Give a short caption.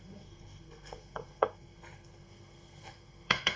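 A serving spoon knocking and scraping against porcelain plates and a frying pan as beans are dished out: a couple of light taps.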